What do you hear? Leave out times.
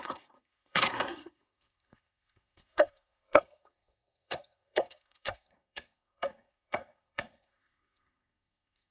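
Machete chopping green bamboo poles.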